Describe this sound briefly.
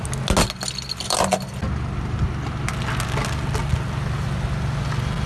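Lexus SUV's engine running steadily at low speed while its tyre rolls over plastic toys and crushes them. Several sharp cracks and snaps of breaking plastic come in two clusters over the engine hum.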